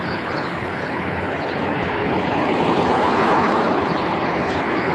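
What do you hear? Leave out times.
Excavators working on a demolition site at a distance.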